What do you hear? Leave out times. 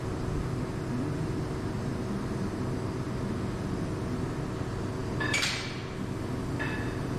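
Steady workshop hum.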